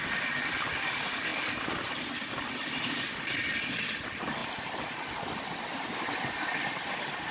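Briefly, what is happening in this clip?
Electric multiple unit (EMU) local train running at speed, heard from its open doorway. There is a steady rumble, with wheels clattering over the rail joints, and an express train runs alongside on the next track.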